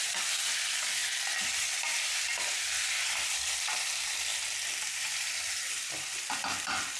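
Boiled potatoes sizzling in hot olive oil and fried garlic, a steady hiss, as a wooden spoon stirs them, knocking and scraping against the aluminium pot. A cluster of louder knocks comes near the end.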